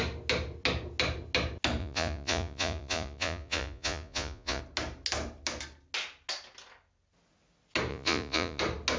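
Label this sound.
hammer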